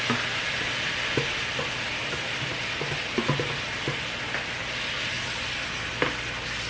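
Vegetables sautéing in oil in a pan, sizzling steadily, with a few light clicks of a utensil stirring against the pan.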